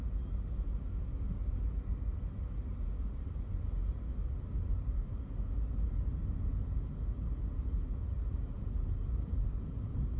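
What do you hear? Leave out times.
A Volkswagen Polo GT driving, heard from inside the cabin: a steady low rumble of engine and road noise.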